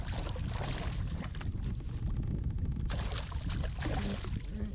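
Hooked flathead thrashing at the surface and splashing as a landing net is scooped through the water under it, an irregular run of splashes and sloshes.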